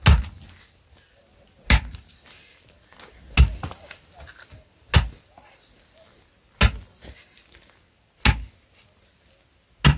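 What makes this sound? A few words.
pickaxe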